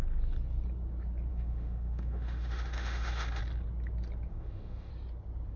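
A sip drawn through a plastic straw from an iced blended coffee drink, heard as a hissing slurp for about a second midway, over a steady low rumble in a car's cabin.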